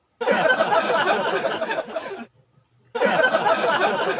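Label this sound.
laughter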